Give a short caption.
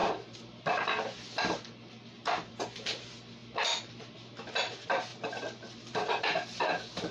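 Wing Chun wooden dummy (mook jong) being struck on its wooden arms and trunk by hands and forearms.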